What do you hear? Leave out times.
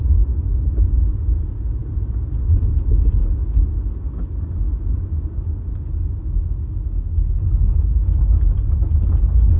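A car being driven, heard from inside the cabin: a steady low rumble of road and engine noise that swells and eases with the road.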